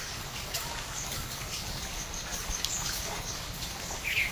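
Outdoor village ambience: a steady low rumble with scattered light clicks, and a short bird call near the end.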